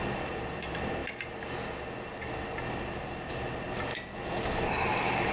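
Handling noise from an angle grinder with a thin cutting wheel fitted: a few sharp clicks and light knocks as the tool is moved and picked up, the grinder not running.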